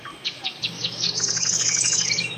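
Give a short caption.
Northern parula singing: two high, buzzy songs.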